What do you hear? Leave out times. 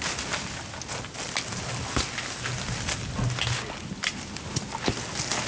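Yuzu tree leaves and branches rustling as fruit is picked by hand, with a few sharp snaps.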